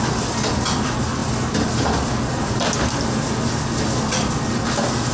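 Kitchen clatter: about six sharp knocks and clinks of utensils and dishes, the loudest about two and a half seconds in, over a steady low hum.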